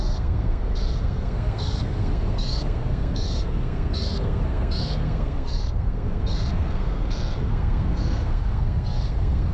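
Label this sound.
variometer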